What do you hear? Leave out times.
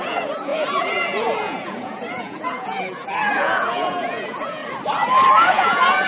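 Many overlapping voices of players and sideline spectators calling out and chattering, with no single voice clear.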